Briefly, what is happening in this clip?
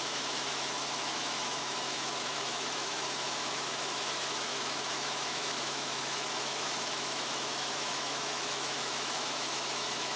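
Light helicopter's engine and rotors running steadily in flight, heard inside the cabin as a loud, even drone with a strong low hum.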